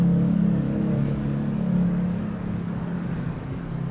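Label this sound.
vehicle engine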